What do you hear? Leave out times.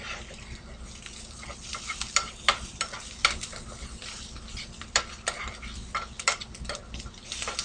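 Sliced onions frying in a nonstick skillet, sizzling steadily, with sharp clicks and scrapes of a utensil stirring and flipping them against the pan.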